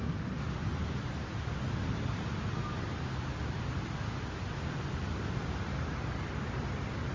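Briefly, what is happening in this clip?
Steady rushing noise of rain together with traffic wading through a flooded road: cars and motorcycles pushing through deep floodwater.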